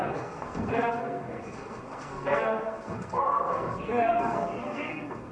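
Men's voices calling out, mixed with hollow wooden knocks of rattan weapons striking shields and armour as armoured fighters close into a practice melee.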